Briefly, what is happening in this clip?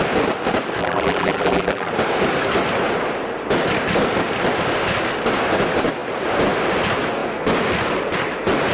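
Fireworks firing in a rapid, continuous barrage: launches and bursting shells crack in quick succession.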